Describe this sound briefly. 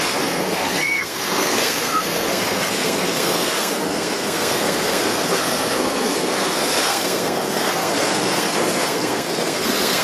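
Steady rush of wind on the microphone mixed with sea water churning alongside a boat under way.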